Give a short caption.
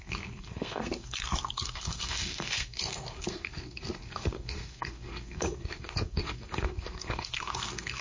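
A person chewing and biting bread close to the microphone: a dense, continuous run of short mouth clicks and smacks.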